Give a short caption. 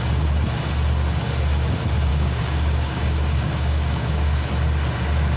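A river taxi boat's engine running steadily under way, heard from on board.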